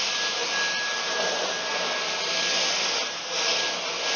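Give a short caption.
Dyson Cyclone V10 Animal cordless stick vacuum running on its highest power setting while cleaning a floor mat: a steady high whine over a rush of air, swelling and easing slightly as it is worked over the mat.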